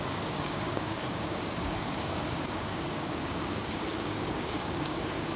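Hail and rain falling on a flat, wet rooftop terrace: a steady, dense hiss scattered with many small sharp ticks of hailstones striking the floor.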